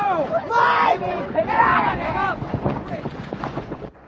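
Several young people shouting and screaming in alarm, their voices overlapping and wordless. The cries rise and fall, are loudest in the first two seconds and fade toward the end.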